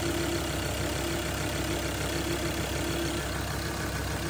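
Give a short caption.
2014 Ford Ranger's 3.2-litre five-cylinder turbo diesel idling.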